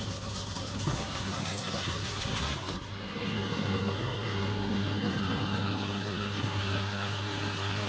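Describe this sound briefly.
Six-cylinder 120 hp tractor engine running steadily under load while pulling a New Holland BB960 large square baler, with the baler's machinery working; a loud, even drone with a low hum.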